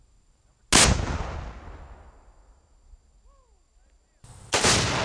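Two loud explosions about four seconds apart, each trailing off in a long rumbling decay: exploding targets set off by gunfire, throwing up clouds of dust.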